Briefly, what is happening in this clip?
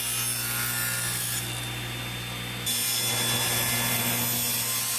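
Woodworking power tools running on wood.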